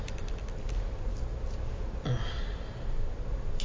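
Handling noises at a MacBook Pro: a quick run of light clicks at first, a breath-like rush about two seconds in, and one sharp click near the end, over a low steady hum.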